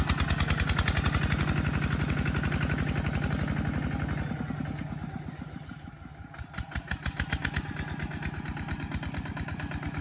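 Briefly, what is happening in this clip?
Single-cylinder diesel engine of a Kubota ZT155 Plus walking tractor chugging steadily under load while pulling a disc plough.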